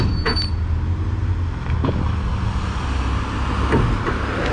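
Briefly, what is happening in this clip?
Car towing another car on a strap at low speed: a low engine drone that rises and falls with road noise, and scattered sharp clicks and knocks throughout.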